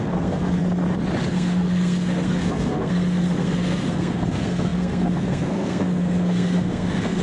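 Wind buffeting the microphone and water rushing past a fast-moving motorboat, over the boat's steady low engine hum.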